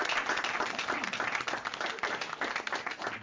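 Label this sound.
applause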